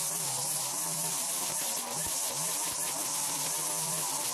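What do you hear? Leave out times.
Petrol string trimmer running at high speed, its nylon line cutting through overgrown grass and weeds. The engine note is steady and wavers slightly in pitch.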